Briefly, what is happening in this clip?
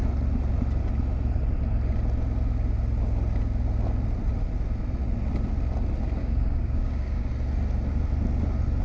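BMW F850GS's parallel-twin engine running steadily as the motorcycle rides along a dirt track.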